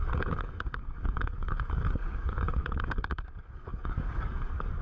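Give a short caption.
Salsa Bucksaw fatbike descending a dirt singletrack: constant wind buffeting on the microphone over tyre rumble, with frequent short rattles and knocks as the bike rides over bumps.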